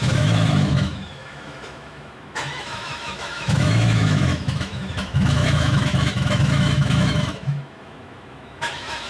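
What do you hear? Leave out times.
A 2000 Volvo V70 XC's five-cylinder engine running, its sound swelling and dropping back several times.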